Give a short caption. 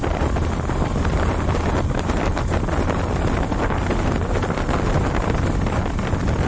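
Steady wind rush on the microphone of a moving motorcycle, with the bike's engine running underneath.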